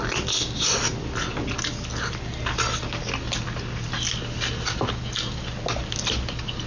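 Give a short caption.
Close-miked biting and chewing of crispy, gravy-dipped fried chicken.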